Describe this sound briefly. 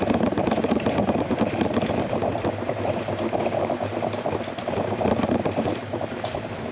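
Riding noise from a 20-inch folding bicycle on rough asphalt, picked up by a handlebar-mounted camera.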